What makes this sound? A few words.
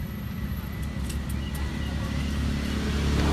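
motor vehicle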